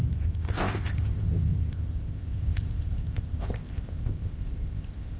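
Wind rumbling on the microphone, with a few short splashes and knocks while a hooked bass is fought from a fishing kayak.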